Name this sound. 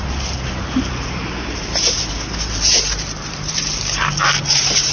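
hum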